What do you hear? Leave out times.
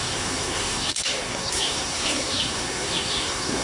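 Small birds chirping off and on, short high calls scattered throughout, over a faint steady background. A few light knocks stand out.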